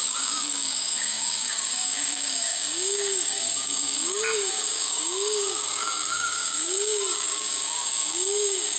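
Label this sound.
animal calls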